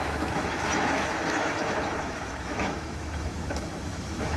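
Hyundai 210 crawler excavator's diesel engine running steadily as the machine swings and lifts a bucket of crushed rock, with a couple of faint knocks partway through.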